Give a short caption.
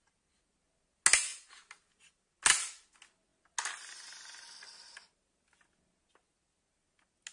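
Die-cast metal model car being handled.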